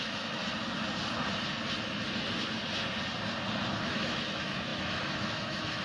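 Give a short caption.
Challenger MT775E rubber-tracked tractor's diesel engine running steadily under load, pulling a ten-furrow reversible plough through stubble.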